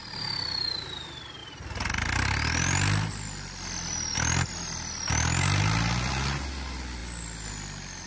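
Turbocharged tractor diesel engine revved in three short blips. With each rev the turbocharger's high whistle rises in pitch, then slides slowly down as the turbo spools down after the throttle closes. This is the turbo's 'back whistle', the sound being tested.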